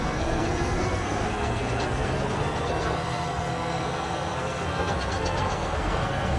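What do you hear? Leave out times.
Action-film soundtrack of a desert vehicle chase: dense, steady engine and machinery noise.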